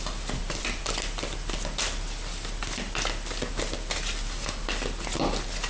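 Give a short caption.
Deck of oracle cards being shuffled by hand: a quick, irregular run of soft card clicks and slaps.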